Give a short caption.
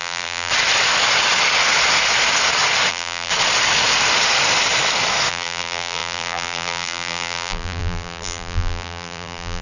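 A utensil clicks and scrapes against a stainless steel cup as a miso sauce is stirred.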